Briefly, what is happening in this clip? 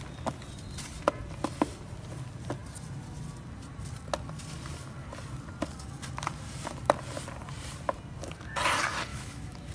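Dry grey sand-cement lumps crushed and crumbled by hand: scattered sharp crackles and crunches, with loose sand sifting and scraping between them.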